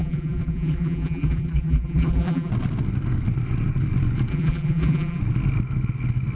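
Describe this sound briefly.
Mountain bike descending a rough, stony track at speed: a steady, loud rumble of wind and tyre noise on the camera microphone, with frequent rattles and knocks from the bike jolting over the stones.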